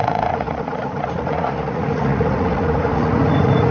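Hino Rainbow II city bus with its inline-six diesel engine running under way, heard from inside the cabin. A steady whine runs throughout, and the engine note builds and grows louder about halfway through as the bus pulls.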